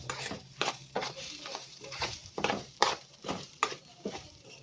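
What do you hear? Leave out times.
A metal spoon stirring dry raw rice in a metal pot, each stroke a short scrape of spoon on pot with the grains rustling, repeated quickly throughout.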